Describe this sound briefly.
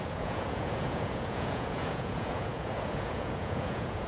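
Autorack freight cars rolling past: a steady rush of steel wheels on rail.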